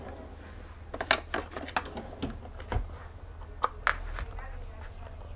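Screwdriver working at the heel screws inside a leather shoe: scattered small clicks and scrapes of the tip on the screws and of the shoe being handled, over a low steady hum.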